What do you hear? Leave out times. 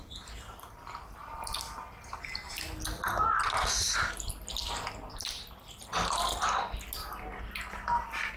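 Close-miked eating sounds: chewing and mouth clicks, with wet squishing of rice being mixed with curry by hand on steel plates. They come in short bursts and scattered clicks.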